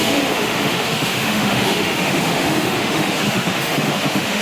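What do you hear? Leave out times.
Express passenger train passing at speed behind a ZCU-30 diesel-electric locomotive.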